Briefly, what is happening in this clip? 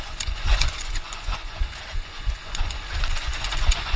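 Mountain bike rattling and knocking over rough trail, with a constant low rumble of wind buffeting the microphone.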